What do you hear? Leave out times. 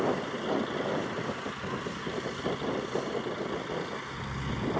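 Heavy vehicle engine running.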